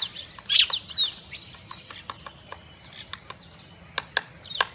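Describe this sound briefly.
A steady, high-pitched insect trill, crossed by irregular sharp taps of a bearded woodpecker pecking at tree bark, with a few short bird chirps.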